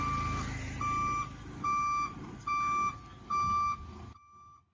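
Lorry's reversing alarm beeping steadily, about one beep a second, over the low running of the lorry's engine as it backs up. Just over four seconds in the engine sound drops away sharply and the beeps go on fainter.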